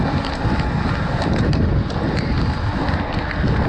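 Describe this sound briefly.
Wind buffeting the microphone while an e-mountain bike rolls fast over a rough trail, with a low rumble from the tyres and frame and scattered sharp clicks and rattles from the bike.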